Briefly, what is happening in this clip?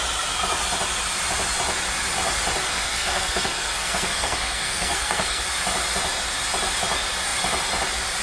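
Passenger coaches of the 'Red Arrow' express train passing close by on the next track.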